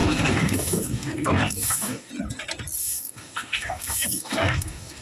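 Water sloshing and lapping against a small boat in a few irregular surges.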